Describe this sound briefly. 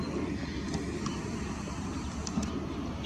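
Steady rumble of distant road traffic.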